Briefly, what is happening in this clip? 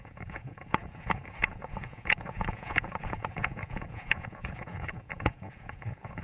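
Wind buffeting a worn camera's microphone while the wearer marches on a dirt track, with an irregular run of knocks and rattles from footsteps and gear.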